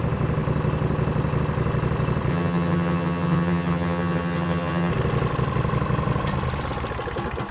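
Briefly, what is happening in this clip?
Briggs & Stratton Vanguard 18 HP V-twin on a riding lawn tractor: a sharp click.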